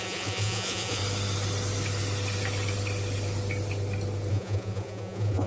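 Herbal decoction (keezhanelli kashayam) poured from a pan through a plastic tea strainer into a steel bowl: a steady splashing pour that slowly thins out, with a short knock near the end.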